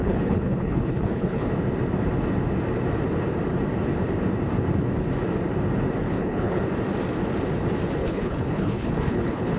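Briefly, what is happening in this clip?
Steady rushing noise with a faint whine, mostly from a vehicle's defroster fan and the cooling fans on its power inverters.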